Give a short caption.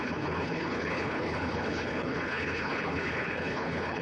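Sikorsky S-92 helicopter running on the ground with its rotors turning before lift-off: a steady whine from its twin turboshaft engines over the rotor noise, holding level with no change in pitch.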